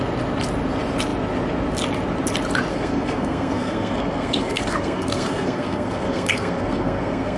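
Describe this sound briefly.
Close-up chewing of rice biryani eaten by hand, with scattered wet mouth clicks and smacks over a steady background hiss.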